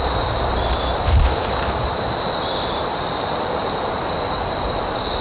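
Steady high-pitched chorus of crickets or katydids, two unbroken shrill tones with a few short chirps over it, and a brief low bump about a second in.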